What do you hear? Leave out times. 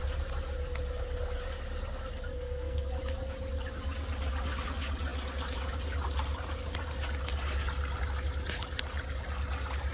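Water trickling and swishing in the wake behind the hulls of a solar-electric catamaran cruising on its electric motors, over a steady low rumble and a faint steady hum. No engine is running.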